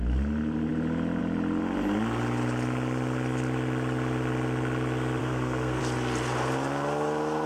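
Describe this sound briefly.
2018 Camaro RS's V6 revving hard through a burnout in Tour mode.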